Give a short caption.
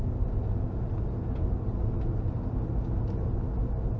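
Steady engine drone and road noise of a motorhome driving at low speed, heard from inside the cab.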